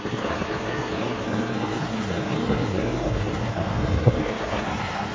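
Atlantic Ocean surf: a wave breaking and its foam rushing up the beach, a dense rushing that swells through the middle and eases near the end. Wind buffets the microphone underneath.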